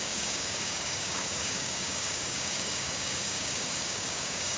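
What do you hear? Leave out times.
Steady rushing of falling and flowing waterfall water.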